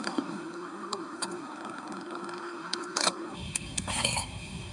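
Light clicks and metallic clinks of a camping cook pot and its lid being handled, over a faint steady hum. A low rumble sets in about three and a half seconds in, followed by a couple of brighter clinks as the lid goes on the pot.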